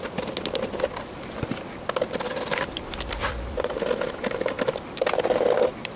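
Hand screwdriver backing screws out of an oscilloscope's sheet-metal chassis: scattered small clicks and scrapes of the bit on the screws and metal, coming more thickly near the end.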